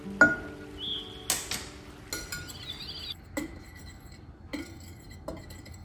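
A metal measuring spoon clinks once sharply against a glass baking dish. Then a wire whisk taps and scrapes against the glass again and again as dry flour, chilli powder and salt are mixed.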